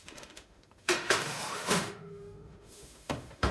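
A metal baking tray clattering as it is put into the oven, ringing briefly after the knocks, then two sharp knocks near the end.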